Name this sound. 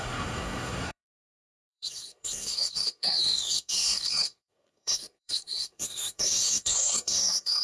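crow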